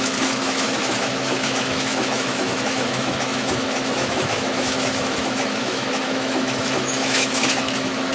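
A steady low hum, with a few faint rustles of wrapping paper being handled and pressed onto a wall, the clearest near the end.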